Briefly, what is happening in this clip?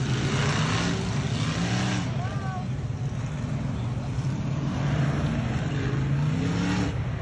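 A field of dirt-track modified race cars running around the track.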